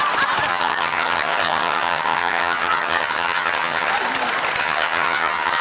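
Studio audience laughing and clapping, a thick wash of applause with many voices whooping through it.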